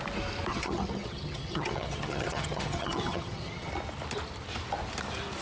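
Kea parrots pecking and fiddling with hard plastic objects: irregular clicks and knocks of their beaks, with a few short, faint bird calls.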